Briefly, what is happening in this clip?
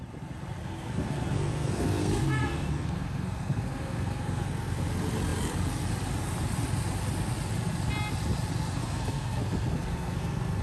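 Street traffic on a wet road: a steady rumble of engines and tyre hiss.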